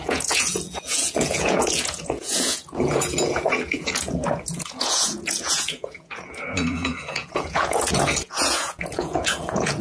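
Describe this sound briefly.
Close-miked eating sounds: black bean noodles being slurped and chewed, with crunching bites of fried chicken, a steady run of wet mouth clicks and smacks.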